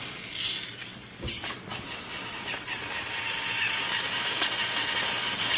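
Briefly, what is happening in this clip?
Battery-powered toy train running on plastic track.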